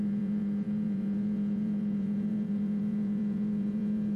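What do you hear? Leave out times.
Steady cabin drone of a Boeing 767-300's twin turbofan engines climbing out after takeoff: a strong low hum with a constant tone over rushing airflow noise.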